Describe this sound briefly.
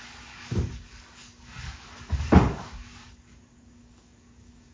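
Movement on a yoga mat as a yoga block is moved and set down: rustling with two dull thumps.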